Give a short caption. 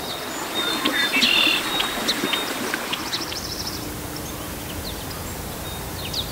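Small songbirds calling faintly over a steady outdoor hiss.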